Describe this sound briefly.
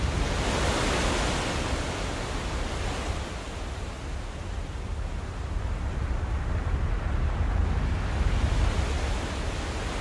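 Rough sea water surging and foaming.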